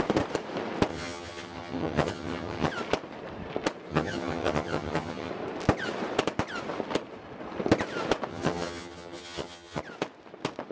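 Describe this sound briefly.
Fireworks: many rockets and firecrackers going off in quick succession, a dense, unbroken run of bangs and crackles.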